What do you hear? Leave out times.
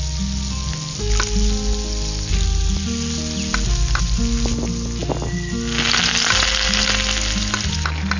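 Food frying in ghee in a tiny clay pot and being stirred with a small spoon.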